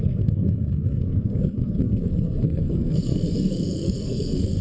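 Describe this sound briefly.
Underwater recording from a dive camera: a steady low rumble of water against the housing, with four brief hissing bursts of exhaled bubbles from a diver's scuba regulator.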